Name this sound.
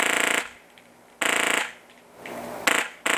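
airsoft rifle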